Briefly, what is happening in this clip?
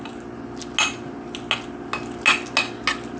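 Metal spoon clinking and scraping against a bowl while eating, about ten sharp, irregular clinks, over a steady low hum.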